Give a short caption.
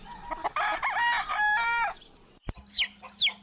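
Chickens in several short clips cut one after another.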